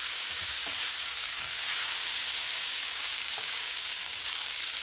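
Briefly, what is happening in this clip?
Parboiled rice sizzling as it fries in hot oil with beans and vegetables in a stone-coated nonstick pan.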